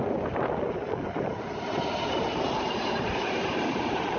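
A short freight train passing through the station, its loco and wagons running by with a loud, steady rumble of wheels on the rails.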